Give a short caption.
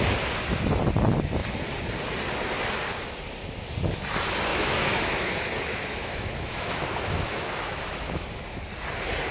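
Ocean surf breaking and washing up the sand at the water's edge, swelling and fading as each wave comes in, with wind buffeting the microphone.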